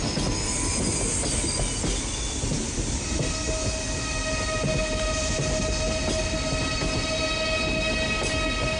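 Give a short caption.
A train running on rails: a steady rumble with frequent sharp clicks from the wheels.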